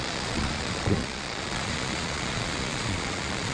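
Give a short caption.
Whitewater rapid of a river in flood, rushing steadily.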